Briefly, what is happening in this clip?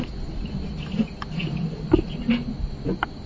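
Soft knocks and taps of chapati dough being folded and pressed on a wooden board.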